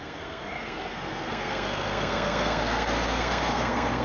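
Level-crossing warning signal beeping about once a second, while a road vehicle passes close by with a rushing noise and low rumble that swells to a peak about three seconds in and then fades.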